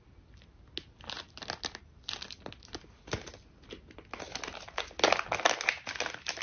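Clear plastic bag of wax melt cubes crinkling and rustling as it is handled, in irregular crackles that get busier in the second half.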